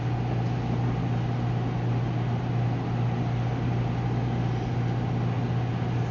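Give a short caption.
Steady low hum that runs without change.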